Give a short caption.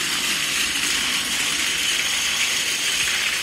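Battery motor of a Tomy Toby toy tram engine whirring steadily as it pulls a toy coach and a truck around a plastic track, the hum swelling and easing a little as it laps.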